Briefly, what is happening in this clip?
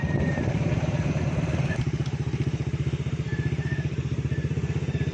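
Motorbike engine running steadily while riding along a road, a constant low drone with a few light clicks.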